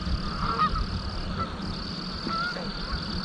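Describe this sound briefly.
Outdoor pond ambience: faint, scattered, honk-like bird calls over a steady high-pitched drone, with a few light clicks.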